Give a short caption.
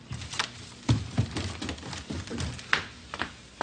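Irregular light clicks and knocks from footsteps and small objects being handled.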